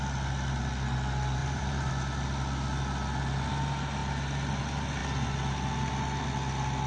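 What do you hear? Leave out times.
Kubota M6040SU tractor's diesel engine running steadily under load while pulling a rotary tiller through wet rice-field soil, with a thin tone that wavers slightly in pitch above the engine note.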